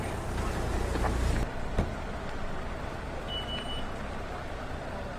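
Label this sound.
vehicle engine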